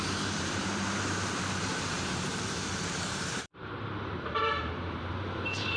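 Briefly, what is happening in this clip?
Large coach buses driving past, engines running under steady road and traffic noise, in several short clips cut together.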